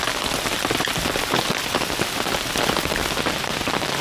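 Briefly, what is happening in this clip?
Steady rain pattering on tent and tarp fabric, with a thick scatter of sharp drop hits.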